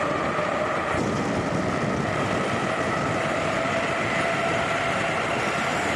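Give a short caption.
Moscow metro train pulling away from a station.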